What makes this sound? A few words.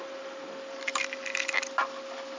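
plastic bottle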